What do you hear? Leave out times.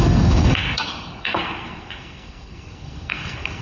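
Snooker balls clicking on the table.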